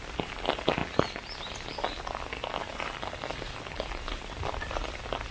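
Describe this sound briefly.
Light rain: drops tapping irregularly on an umbrella held overhead, with a walker's footsteps along a path.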